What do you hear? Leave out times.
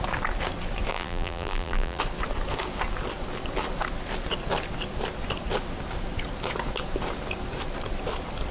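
Close-miked chewing of spicy boneless chicken feet and noodles.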